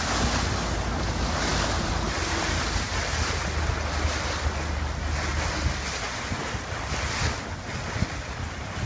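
Wind buffeting the microphone over choppy sea, with water washing and splashing. A low, steady motorboat engine hum runs underneath.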